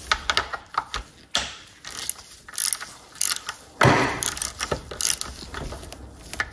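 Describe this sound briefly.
Hand ratchet wrench clicking in short, irregular runs as the bolts holding a BMW E46's VANOS unit on are loosened.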